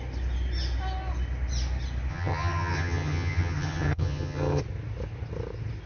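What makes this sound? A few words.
cat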